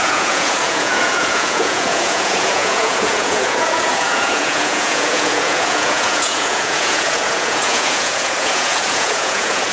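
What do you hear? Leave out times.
Steady wash of pool water lapping and splashing against the wall and overflow gutter, echoing in an indoor pool hall, with faint voices underneath.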